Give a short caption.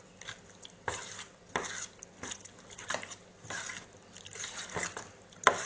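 Metal spoon mixing thick, wet marinade paste in a stainless steel bowl, with irregular clinks and scrapes of the spoon against the bowl.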